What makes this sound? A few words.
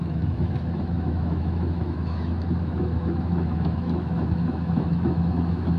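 excavator engine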